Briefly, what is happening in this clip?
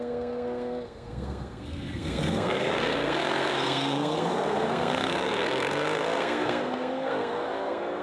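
Drag race launch of a classic Ford Mustang fastback and a BMW E36 Compact.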